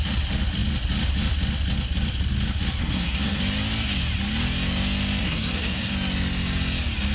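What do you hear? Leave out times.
Can-Am Outlander 500 XT ATV's V-twin engine revving up and down in repeated swells as the quad sits stuck in deep wet snow with its wheels spinning.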